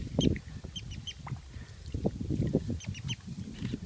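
Birds calling in short high chirps, repeated many times, over a low, irregular rustling and knocking that is loudest about half a second in.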